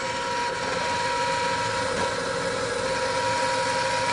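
Drill press motor switched on and running steadily: an even whine with a light hiss that does not change.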